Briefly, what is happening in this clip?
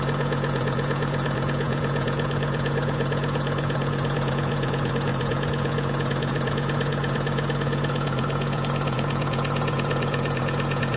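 Peake Engines No. 3 model steam engine with sun-and-planet gearing, running fast on compressed air supplied by a hose: a rapid, even patter of exhaust beats over a steady hum.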